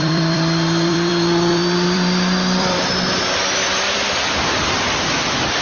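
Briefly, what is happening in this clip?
A loud, engine-like drone over a heavy hiss.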